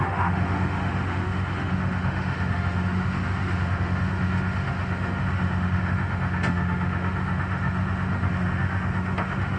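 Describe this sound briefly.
Kubota DC-70 combine harvester's diesel engine running steadily as the tracked machine crawls down aluminium ladder ramps.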